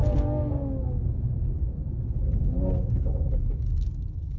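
Mercedes-AMG GT 53's turbocharged 3.0-litre inline-six and exhaust running at low revs under way, heard from inside the cabin as a steady low rumble. A higher engine note fades out in the first second as the revs settle.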